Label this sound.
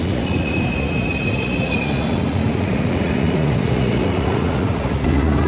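traffic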